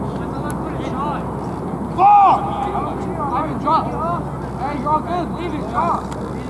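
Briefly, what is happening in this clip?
Young men's voices calling out across an open sports field over steady background noise.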